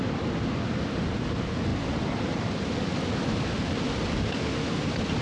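Steady wind noise rushing over the microphone, with two faint clicks near the end as the battery-powered oxalic acid vaporizer at the hive entrance is handled.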